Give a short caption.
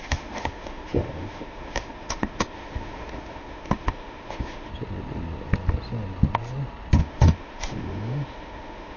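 Irregular clicks and knocks.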